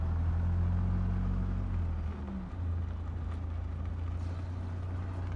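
Wind buffeting the microphone: a steady low rumble with a hiss over it, and a low hum that fades out about two and a half seconds in.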